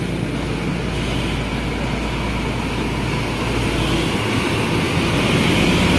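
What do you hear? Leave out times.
Heavy diesel trucks and other road traffic passing close by.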